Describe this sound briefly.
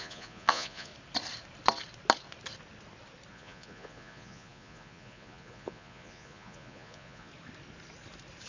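A spatula scraping and knocking against a metal wok while shrimp are stirred.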